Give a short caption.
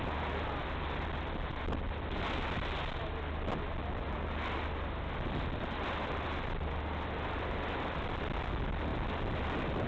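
Ferry under way, its engine running as a steady low drone under loud wind noise on the microphone.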